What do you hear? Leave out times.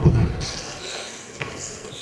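Basketball being dribbled on a hardwood court, heard as irregular dull thuds, with scattered voices from the court and stands.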